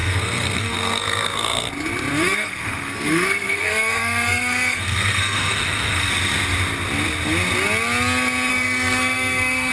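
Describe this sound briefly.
Racing quad bike's engine heard from onboard at race pace: it climbs in pitch through the gears, holds high revs on the straights, and drops off sharply going into corners, several times over. A steady rush of wind noise runs underneath.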